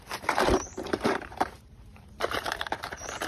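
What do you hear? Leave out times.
Plastic toy vehicles clattering and knocking together as they are picked up and moved around on a plastic tarp.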